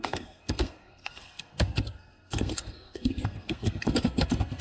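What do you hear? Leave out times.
Typing on a laptop keyboard close to the microphone.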